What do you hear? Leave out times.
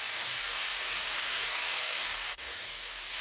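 Pumpkin cubes in hot oil in a nonstick wok sizzling as boiling water is poured in.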